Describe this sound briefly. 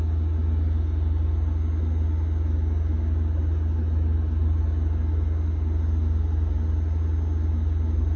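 Pen-style rotary tattoo machine running with a steady, unbroken low hum.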